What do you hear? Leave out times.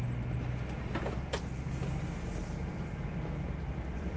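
Steady engine and road drone heard from inside a vehicle's cab while driving at highway speed.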